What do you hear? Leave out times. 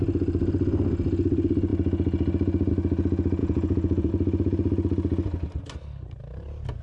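Can-Am Outlander 1000 XMR quad's V-twin engine revving up and down while riding.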